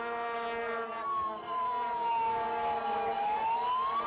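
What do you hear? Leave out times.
Vuvuzelas droning on long, steady low notes, with a siren wailing over them.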